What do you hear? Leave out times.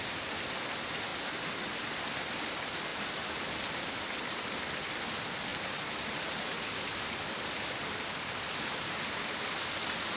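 Small waterfall pouring down onto rocks into a pool: a steady, even rush of falling water.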